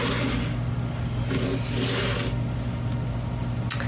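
Soft rustling and scraping as a tarot card deck is handled and slid across a tabletop, in two short spells, then a single sharp click near the end. A low steady hum runs underneath.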